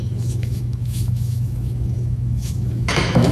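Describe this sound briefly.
Light clinks, knocks and scrapes of a small rusty metal hardware piece being handled in gloved hands.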